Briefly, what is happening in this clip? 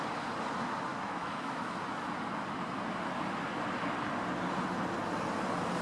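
Steady roar of an Airbus A380's four jet engines on final approach, heard from the ground, holding an even level throughout.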